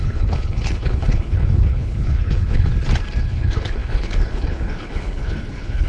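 Mountain bike descending a dirt trail: wind rushing on the microphone over a steady low rumble, with frequent sharp clicks and rattles from the bike over rough ground.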